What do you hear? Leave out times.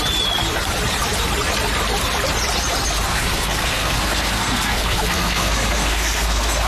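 A steady trickle of flowing stream water.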